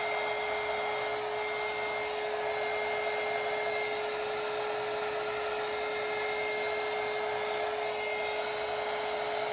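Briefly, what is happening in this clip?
Handheld craft heat gun running steadily, a fan whir with a constant whine, blowing hot air over wet epoxy resin to spread white alcohol ink into lacy sea-foam waves.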